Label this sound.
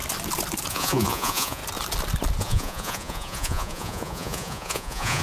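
horse hooves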